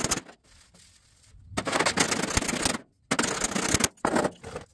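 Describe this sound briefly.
Pneumatic air hammer with a long bent bit, hammering the sheet-steel fender from behind in short bursts of rapid strikes with brief pauses between them: dents in the fender are being worked out.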